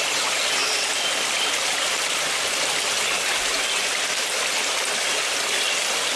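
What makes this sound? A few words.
stream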